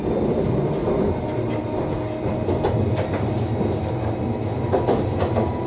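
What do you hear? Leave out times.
London Underground 1972 Stock train running between stations, heard from aboard: a steady hum with wheel-on-rail clatter and clicks.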